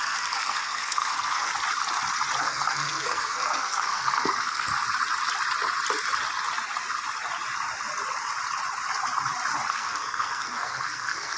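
Water running steadily from an inlet pipe and splashing into a fish pond.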